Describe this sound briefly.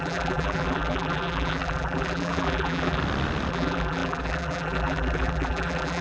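Multirotor hexcopter's six electric motors and propellers running steadily in flight, heard close up from a camera on the airframe as a dense buzz with a hiss over it. The low hum shifts in pitch a few times as the motor speeds change.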